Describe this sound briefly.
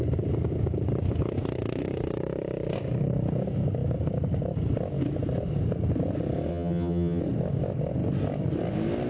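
Honda 450 sport quad's single-cylinder four-stroke engine running hard while riding on sand.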